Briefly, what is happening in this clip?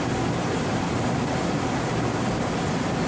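Steady, even rushing noise of laboratory equipment and ventilation, with a faint constant tone running through it.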